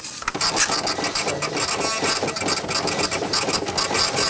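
A small machine chattering rapidly: a fast, steady run of mechanical clicks.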